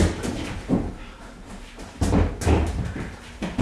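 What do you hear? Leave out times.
Soccer ball being dribbled and tackled on a painted concrete floor: about seven irregular thuds of the ball against feet and floor, with feet scuffing and sliding between them.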